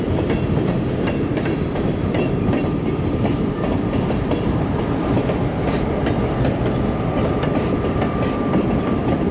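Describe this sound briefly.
Freight train cars rolling past close by: steady wheel-on-rail rumble and clickety-clack of the trucks over the rail joints.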